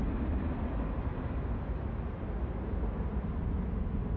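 Airbus A350-941's twin Rolls-Royce Trent XWB turbofans running at low taxi thrust as the airliner lines up on the runway: a steady low rumble.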